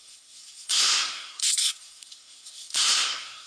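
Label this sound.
rifle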